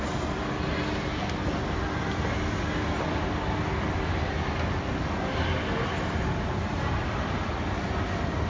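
Steady low hum and noise of a moving escalator, mixed with the even background din of a large shopping mall.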